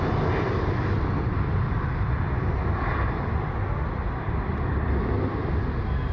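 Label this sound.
jet engine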